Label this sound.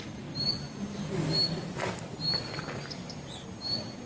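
bird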